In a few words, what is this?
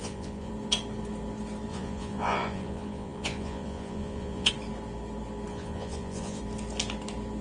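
scissors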